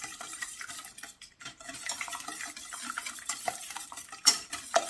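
Wire balloon whisk beating eggs, sugar and melted butter in a stainless steel saucepan: a rapid run of clinks and scrapes of the wires against the pan, with one louder knock about four and a half seconds in.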